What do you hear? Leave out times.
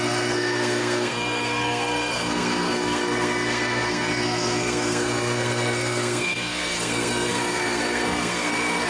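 Table saw running and ripping boards lengthwise.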